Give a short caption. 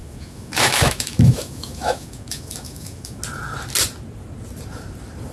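Plastic wrapping on a large spool of gold metallic embroidery thread being handled and picked at to free the thread's end: short spells of rustling with scattered sharp clicks and quiet gaps between.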